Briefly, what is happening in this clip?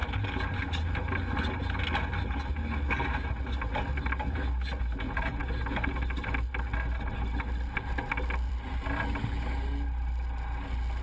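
Off-road race vehicle's engine running hard at speed on a dirt track, with a steady low engine drone under the noise of tyres, gravel and dust, heard from outside on the hood.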